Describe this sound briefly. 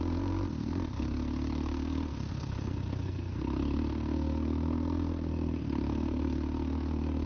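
A big-bored Honda 400EX ATV's single-cylinder four-stroke engine running under way.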